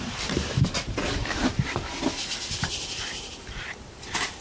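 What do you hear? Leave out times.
A cat clawing at a cardboard scratching board, dry rasping scrapes in several spells.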